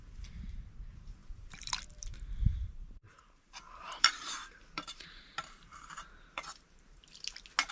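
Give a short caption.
Metal cooking pots and utensils clinking, knocking and scraping at irregular intervals while food is cooked.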